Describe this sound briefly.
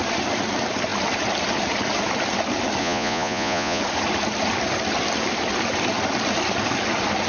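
Fast-flowing forest creek, a steady babbling rush of water.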